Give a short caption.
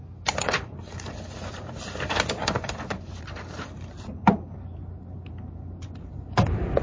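Sheets of paper rustling as they are lifted and shuffled.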